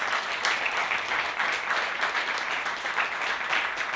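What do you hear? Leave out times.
Audience applauding.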